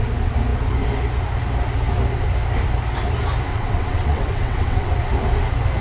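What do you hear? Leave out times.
Interior running noise of a Yongin EverLine light-rail car (Bombardier ART 200) travelling at speed: a steady low rumble.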